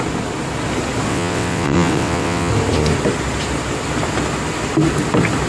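A pot of fish sinigang simmering on a stove burner: a steady low rumble and hiss, with a few light knocks about two seconds in and again near five seconds.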